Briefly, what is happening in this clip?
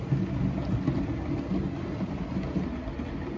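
HO-scale model steam locomotive running with a rake of Rivarossi Crescent Limited passenger coaches: a steady electric motor hum with the wheels rolling on the track.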